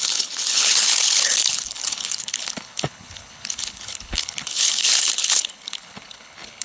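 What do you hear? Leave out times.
Dry fallen leaves rustling and crackling.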